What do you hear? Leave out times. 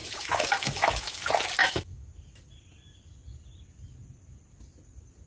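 Dishes being washed by hand under running water, with plates, pots and cutlery clattering.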